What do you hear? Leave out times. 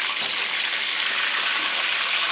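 Chicken pieces sizzling steadily in hot ghee, freshly added to the pan for light frying. A couple of brief knocks come in the later part.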